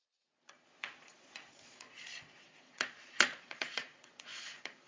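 Hands handling a smartphone on a hard tabletop: a string of light clicks and taps with soft rubbing between them, starting under a second in, with one sharper click about three and a half seconds in.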